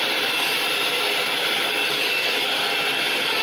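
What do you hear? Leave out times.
Handheld hair dryer running steadily: a continuous rush of air with a thin, steady high whine.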